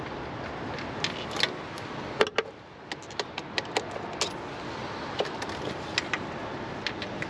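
A series of sharp clicks and clinks, irregularly spaced, over a steady rushing noise, which dips briefly about three seconds in.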